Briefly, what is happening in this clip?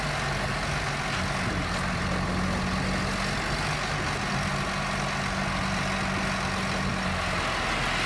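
Tractor diesel engine running steadily under load while pulling a potato harvester through the field, along with the harvester's machinery noise.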